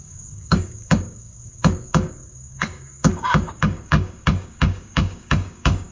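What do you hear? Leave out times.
Hammer driving nails into a wooden board.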